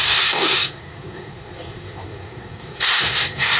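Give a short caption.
Shallow water simmering in a hot stainless steel pan with apricot halves and apple peels, hissing and sizzling in two spells.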